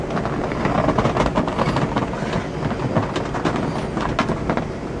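A dog moving about and sniffing around a car's interior seats: faint rustling with scattered small clicks and taps.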